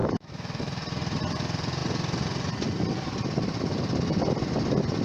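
Small motorcycle engine running under way with a fast, even putter that slowly grows louder. About a third of a second in, a louder rushing noise cuts off abruptly.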